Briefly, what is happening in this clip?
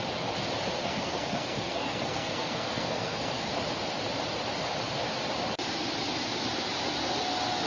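Lahar, a fast flood of volcanic mud carrying ash, sand and stones, rushing as a steady torrent of water noise.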